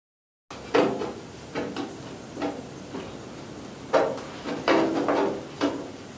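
Sheet-steel patch panel being handled and fitted against a pickup bedside: a series of about six light clanks and rattles of thin metal, starting about half a second in.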